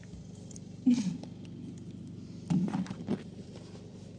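Handling noise from a camera phone being moved and set down: a sharp bump about a second in, then a cluster of knocks and rustles around three seconds in.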